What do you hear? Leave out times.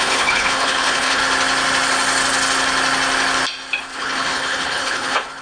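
Powermatic 3520 wood lathe running steadily with a spinning walnut bowl.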